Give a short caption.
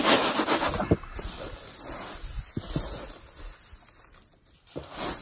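Dry rustling and crackling of Acacia lasiocalyx seed pods and seed being handled, with scattered sharp clicks.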